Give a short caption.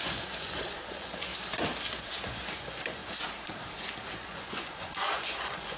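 Hound puppies and their mother shifting about on a raised cot in a kennel pen, making scattered soft clicks, taps and rustles.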